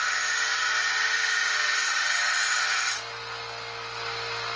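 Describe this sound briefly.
Small bench belt sander running on a coarse belt, grinding a steel drawknife blade: a steady motor hum under a harsh grinding hiss.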